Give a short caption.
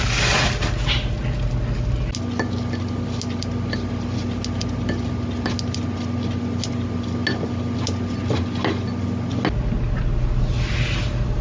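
A plastic bag rustling as thawed thin-sliced pork is taken out.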